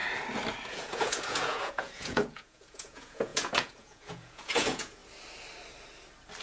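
Handling noise from a large plastic model-kit hull section and its cardboard box: rustling and scraping, then several separate knocks and clicks of plastic against cardboard.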